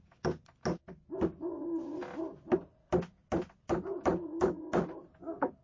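Claw hammer driving nails into round log slices on a wooden table: a run of about a dozen sharp strikes with short pauses between. A drawn-out pitched sound runs between the strikes about one and a half seconds in and again around four seconds in.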